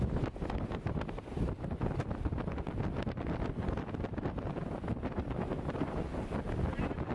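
Strong storm wind blowing across the microphone: a loud, steady, low rush with constant fluttering buffets.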